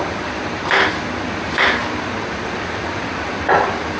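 Kitchen knife cutting garlic cloves, the blade striking a wooden cutting board in three sharp knocks, the last one after a longer pause.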